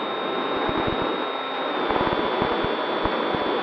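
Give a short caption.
RC foam plane's electric motor and propeller whining steadily in flight, heard through the onboard camera with heavy wind rush on the microphone.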